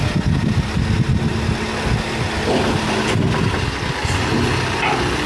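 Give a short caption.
Manitou telehandler's diesel engine running at a steady idle hum while the loader bucket is lowered and positioned, with irregular knocks and thumps over it.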